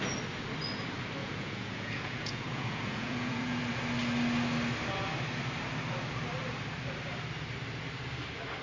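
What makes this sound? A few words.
traffic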